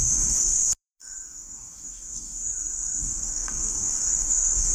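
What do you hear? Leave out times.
Steady, high-pitched chorus of insects trilling.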